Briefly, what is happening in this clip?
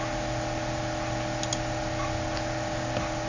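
Steady electrical hum and hiss of the recording setup.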